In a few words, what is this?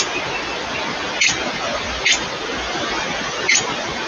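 wren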